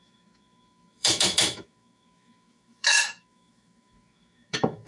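Kitchen items being handled and set down: a quick run of three knocks about a second in, a short rattle a couple of seconds later, and two more knocks near the end.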